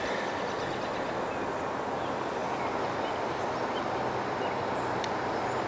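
Steady rushing of river water flowing over a low dam, an even roar that does not change. A few faint high chirps sound over it.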